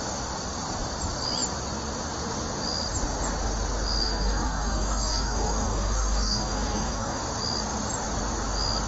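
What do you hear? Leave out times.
Field chorus of crickets and other insects trilling steadily.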